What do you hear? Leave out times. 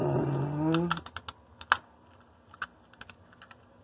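Scattered light plastic clicks and taps as the HO-scale locomotive's plastic shell and frame parts are handled and pried apart.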